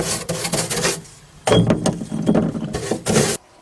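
Stiff paintbrush scrubbing rust killer onto a rusty steel floor pan in quick rough strokes, about five a second, with a short pause before more strokes; the sound cuts off suddenly near the end.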